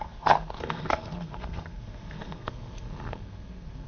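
A few short, sharp clicks and knocks at close range: one about half a second in, another about a second in, and a lighter one near three seconds.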